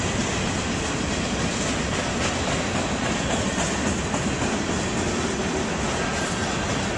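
Freight train's covered hopper cars rolling past: a steady, loud noise of steel wheels on the rails, with faint clicks over the rail joints.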